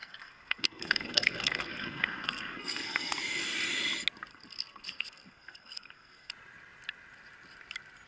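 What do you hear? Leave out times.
Scuba diver breathing through a regulator underwater.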